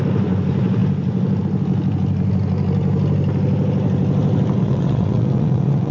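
Volkswagen Beetle's air-cooled flat-four engine running steadily as the car drives, a low, even engine note.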